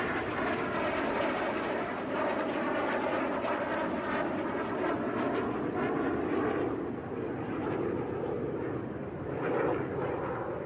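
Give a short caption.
Yak-130 jet trainer's twin turbofan engines loud in a low display pass.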